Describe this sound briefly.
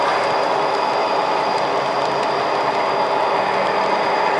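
Model railroad freight cars rolling along the track: a steady rumble of wheels on rail with a thin, steady high whine.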